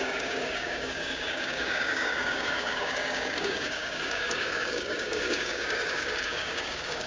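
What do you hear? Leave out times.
N gauge model train running on the layout's track: the small electric motor's whine and the rapid clicking of wheels over the rails.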